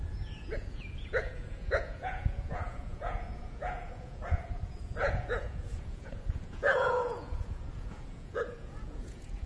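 A dog barking repeatedly, about two short barks a second, then one longer bark about six and a half seconds in and two more spaced out near the end, over a steady low rumble.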